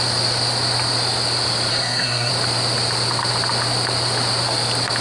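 Steady high-pitched chorus of night insects such as crickets, over a faint low hum. A few faint ticks come in the second half, with two sharper clicks near the end.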